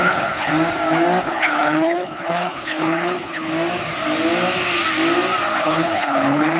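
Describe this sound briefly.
A car drifting or doing donuts.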